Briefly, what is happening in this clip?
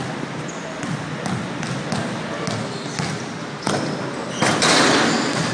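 Basketball bouncing on a court floor, a handful of sharp irregular thuds.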